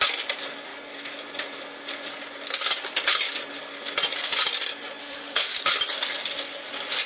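MagNif Accu Wrapper electric coin sorter running with a steady hum as coins are dropped into its hopper by hand. The coins clatter and rattle through the sorter into the coin tubes in repeated bursts, one for each handful.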